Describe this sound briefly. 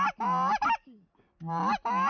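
Canada goose honks and clucks, loud and in quick runs.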